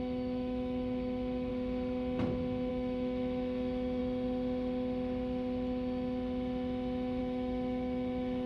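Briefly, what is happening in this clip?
Class 232 'Ludmilla' diesel locomotive standing with a steady hum in several tones, slowly growing louder.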